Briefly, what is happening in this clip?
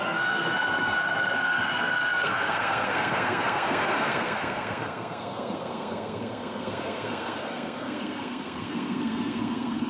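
Rhaetian Railway narrow-gauge electric passenger train running steadily on the rails.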